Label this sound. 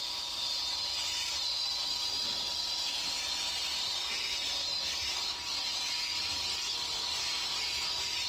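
air tool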